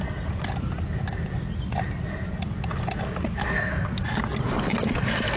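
Hands handling a large, slimy catfish in a plastic tub while working a fishhook out of its mouth: scattered small clicks and wet slaps over a steady low rumble, getting busier about halfway through.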